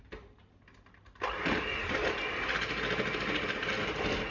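Electric hand mixer switched on about one and a half seconds in, then running steadily as its twin beaters work butter, brown sugar and salt together in a bowl. A few light clicks come before it starts.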